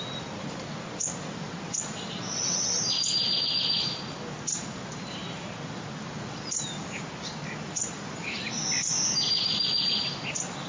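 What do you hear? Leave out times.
Birds chirping.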